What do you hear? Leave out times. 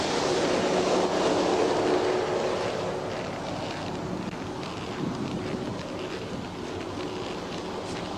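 Steady wind and road noise on a police dashcam microphone at the roadside.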